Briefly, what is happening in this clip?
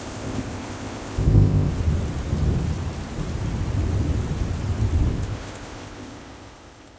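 Thunderstorm.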